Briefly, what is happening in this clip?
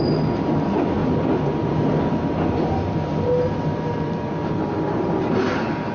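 Electric commuter train, a Toyama Chihō Railway 17480 series (ex-Tokyu 8590), rumbling along the rails with its wheels squealing in thin gliding tones, as it slows for a station stop.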